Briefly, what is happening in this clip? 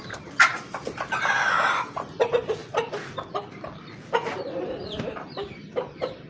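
Chickens clucking, a rooster among hens.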